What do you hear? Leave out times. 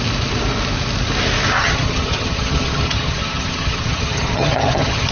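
Egg-and-potato tortilla sizzling steadily in a hot frying pan on the stove's leftover heat.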